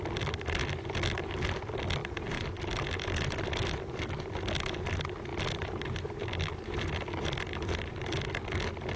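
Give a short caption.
Steady drone of a slow-moving motor vehicle's engine, mixed with wind rushing over the microphone.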